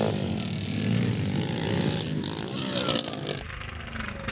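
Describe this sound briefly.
Motocross dirt bike engine revving hard, its pitch rising and falling as the bike goes over a jump on the dirt track.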